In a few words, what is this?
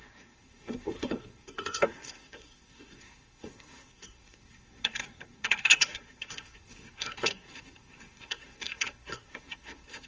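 brake caliper bracket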